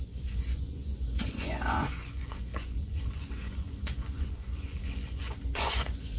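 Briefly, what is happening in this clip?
Pages of a sticker book being turned by hand: soft paper rustles and a few light clicks over a low steady hum.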